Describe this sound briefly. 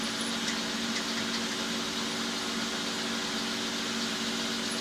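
Metal lathe running steadily while a twist drill in the tailstock chuck bores into the spinning bar stock: a steady machine hum with a few constant tones.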